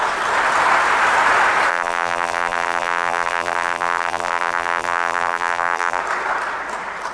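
Audience applauding: steady clapping that begins as soon as the sentence ends and dies away near the end.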